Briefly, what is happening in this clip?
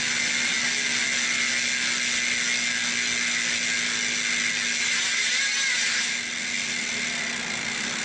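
Hunt TrailWide rear hub freewheeling, its pawls buzzing as a steady high ratchet while the rear wheel spins freely with the cranks still.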